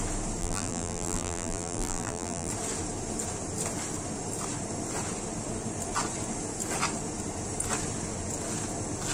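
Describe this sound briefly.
Hand mixing wheat flour and sugar in a glass bowl: soft rubbing with scattered light ticks at irregular intervals, over a steady background hiss.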